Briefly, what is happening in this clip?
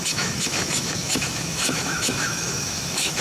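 Crickets chirring steadily and high, over repeated short, sharp scraping strokes of a knife working wood, coming in bursts.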